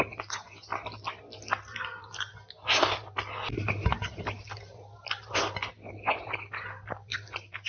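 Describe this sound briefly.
Close-miked eating of quail curry and rice by hand: chewing and wet mouth sounds, broken by irregular sharp clicks and smacks as fingers tear and gather the food. A faint steady low hum runs underneath.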